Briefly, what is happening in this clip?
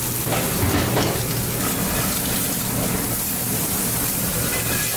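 Redfish fillets sizzling steadily in butter in cast-iron skillets, over a steady low hum.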